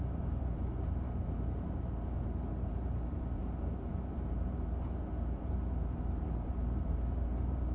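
A steady low mechanical hum with several steady tones that holds unchanged, and a few faint soft rustles now and then.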